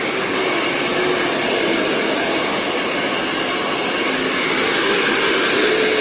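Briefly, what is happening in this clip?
Hand-held hair dryer blowing steadily on high, a continuous loud rushing hum, while wet hair is dried.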